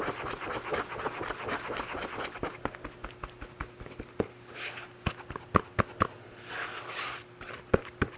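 Body filler being worked with a spreader, likely on a cardboard mixing board: short scraping strokes with many small sharp clicks and taps.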